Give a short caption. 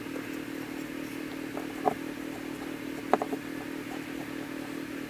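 Pine step blocks knocking against each other and on the wooden table as they are stacked and set down.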